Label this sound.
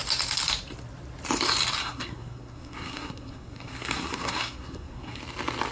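celery chewing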